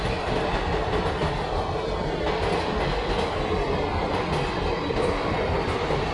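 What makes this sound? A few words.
train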